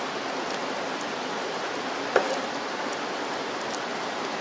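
Steady rushing outdoor background hiss, with a brief soft click just after the start and a sharper one a little past two seconds in.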